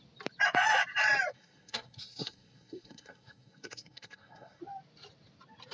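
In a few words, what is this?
rooster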